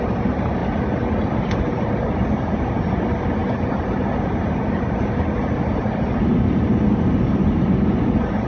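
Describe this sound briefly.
Steady engine and airflow roar of an Airbus A319 descending on approach, heard inside the cabin from a window seat beside the wing.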